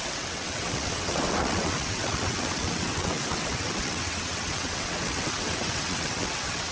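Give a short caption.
Rushing river rapids.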